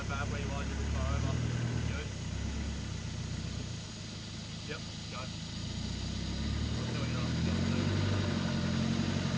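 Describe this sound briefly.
Land Rover Discovery 1's 300Tdi four-cylinder turbo-diesel engine labouring as it crawls up a rocky climb.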